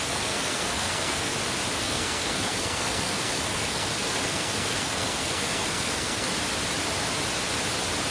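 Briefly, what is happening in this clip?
Waterfall: a steady, dense rush of falling water with no let-up.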